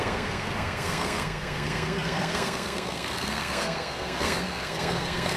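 Turbocharged International diesel pulling tractor revving hard as it launches against the sled. A thin, high whine comes in about halfway through and climbs in pitch.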